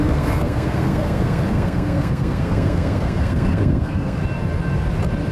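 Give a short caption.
Heavy wind buffeting the microphone over the low rumble of a passing freight train, the CSX local led by a GP15T diesel locomotive.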